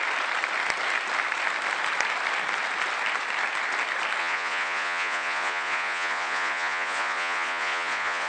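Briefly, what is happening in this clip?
A large crowd applauding. The clapping starts suddenly and keeps up steadily without a break.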